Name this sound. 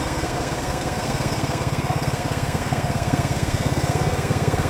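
motorcycle engine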